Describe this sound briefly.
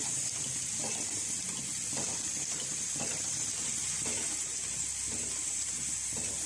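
Automatic pencil-sharpener assembly machine with vibratory bowl feeders running.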